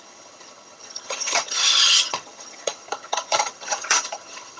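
A plastic toy RC car and a small screwdriver being handled on a workbench: a short rustle and several light clicks and knocks of plastic, the loudest about four seconds in.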